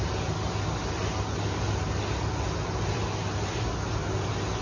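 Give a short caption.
Steady hum and hiss of a paint spray booth: fans running while a compressed-air spray gun sprays a gloss coat of white paint onto a motorbike body panel. The low hum and the hiss stay even throughout.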